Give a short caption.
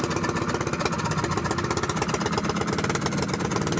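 A small boat engine on a fishing bangka running steadily at idle.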